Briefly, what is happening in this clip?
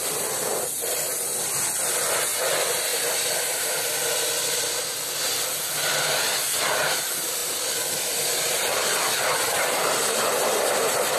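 High-pressure washer jet blasting mud off a truck's wheel rim and tyre: a steady hissing spray whose tone shifts as the jet moves over the rim and tyre.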